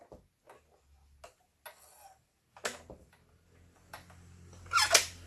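Light irregular clicks and taps of hands working the needle and presser-foot area of a household sewing machine. About two and a half seconds in, a louder click, then a steady low hum, with a loud sharp noise about four and a half seconds in.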